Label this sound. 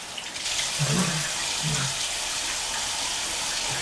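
faucet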